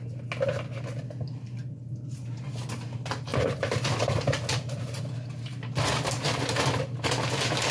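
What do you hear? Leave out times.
Paper food wrappers and small condiment packets being handled, crinkling and tearing in irregular bursts over a steady low hum.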